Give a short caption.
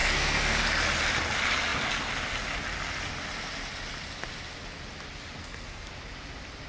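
A car driving past on a wet street.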